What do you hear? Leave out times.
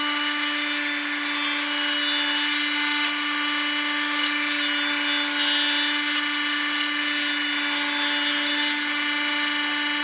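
Spindle moulder (wood shaper) running at a steady speed with a constant whine, its cutter head spinning.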